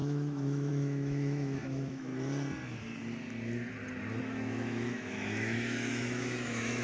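Off-road race vehicle's engine running at high, steady revs, its pitch dipping briefly about two and a half seconds in and then holding again slightly lower. A hiss builds near the end.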